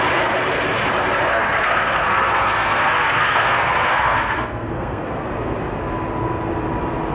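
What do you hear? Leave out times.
Jet engine noise from a Boeing 757-200's Pratt & Whitney PW2037 turbofans as the airliner rolls out after landing.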